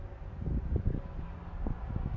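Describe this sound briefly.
Wind buffeting the microphone in uneven gusts.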